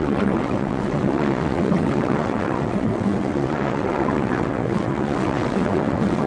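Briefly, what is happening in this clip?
Steady wind noise on the microphone and sea water washing around a small open boat.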